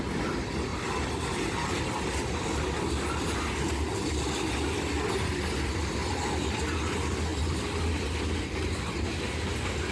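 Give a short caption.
Freight cars of a mixed freight train (covered hoppers and tank cars) rolling steadily past: a continuous rumble of steel wheels on rail, with a clickety-clack of wheels over rail joints.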